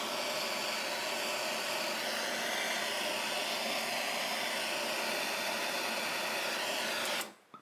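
Gas blowtorch flame hissing steadily as it is played on a freshly thrown clay bowl. It shuts off abruptly about seven seconds in.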